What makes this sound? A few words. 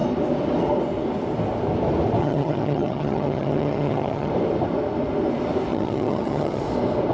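train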